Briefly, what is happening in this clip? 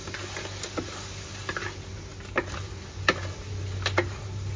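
Wooden spatula stirring seafood in a thick sauce in a wok, knocking and scraping against the pan in scattered clicks.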